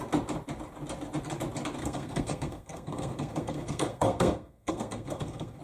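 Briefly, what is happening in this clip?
Rapid, irregular clicking and tapping of fingers working at a small boxy device, like typing.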